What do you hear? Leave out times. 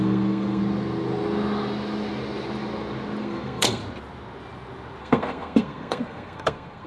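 Chevrolet Corvette's V8 idling steadily.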